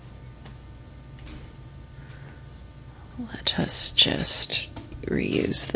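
A woman whispering and mumbling to herself, starting a little past halfway through, after about three seconds of quiet with a few faint clicks.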